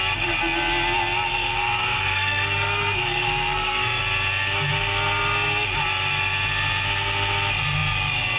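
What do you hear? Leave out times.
Barqueta Outeda MK1 racing car's engine at full throttle from on board.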